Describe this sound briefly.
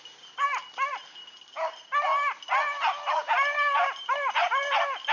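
A pack of beagles baying in quick, overlapping calls while running a rabbit on scent.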